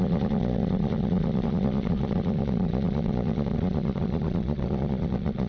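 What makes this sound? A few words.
motorcycle engine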